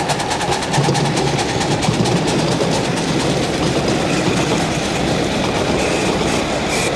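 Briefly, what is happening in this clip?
Ride-on live-steam model of the Union Pacific 4-8-4 Northern 844 passing close by and working up the grade with passenger cars: a fast, steady steam exhaust beat over wheels clattering on the rails.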